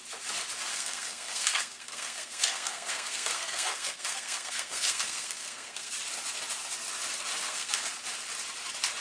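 Inflated 260 latex modelling balloon rubbing and squeaking in the hands as it is twisted into small petal bubbles, in short irregular strokes.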